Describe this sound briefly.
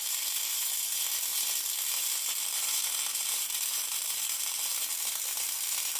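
TIG welding arc from a Canaweld TIG DC 202 Pulse D inverter welder running on one-eighth-inch mild steel.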